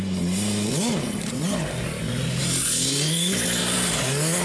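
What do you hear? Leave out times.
Rally cars, among them Ford Fiesta R5s and a Subaru Impreza, passing one after another at full attack on a gravel stage. The engines rev up and drop back through repeated gear changes, and loose gravel sprays and hisses off the sliding tyres.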